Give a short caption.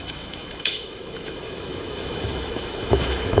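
Dry stick snapped by hand for stove fuel.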